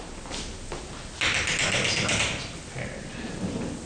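Chalk tapping and scratching on a chalkboard: a quick run of sharp taps starting about one and a half seconds in and lasting about a second, with a few fainter single clicks around it.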